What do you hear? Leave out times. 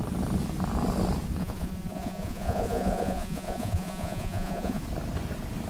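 Maine Coon kitten purring steadily and faintly while being stroked.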